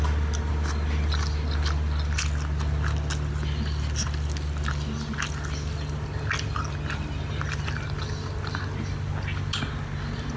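Close-miked chewing of fried perch, with many small wet mouth clicks and smacks. A few sharper clicks come about six and a half seconds in, about ten seconds in, and near the end, over a low steady hum.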